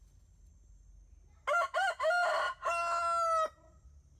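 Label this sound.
rooster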